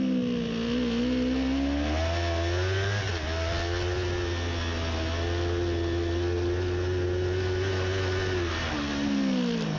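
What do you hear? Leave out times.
Onboard engine sound of an open-wheel formula-style race car driving a cone slalom: the revs rise and fall over and over with throttle and lifts.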